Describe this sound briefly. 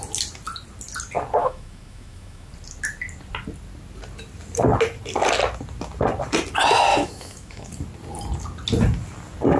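Someone biting and chewing crunchy chocolate-coated crispy bread snacks.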